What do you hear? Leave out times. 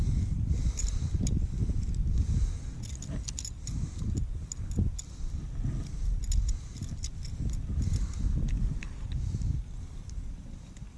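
Small metal clinks and jingles of a buzzbait's blade and hook being handled while it is worked free from a largemouth bass's mouth, over a heavy low rumble on the microphone.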